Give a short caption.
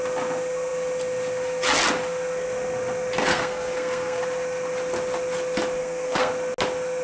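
A steady hum with hiss, broken by scattered clicks and knocks as flat corrugated cardboard box blanks are handled and dropped.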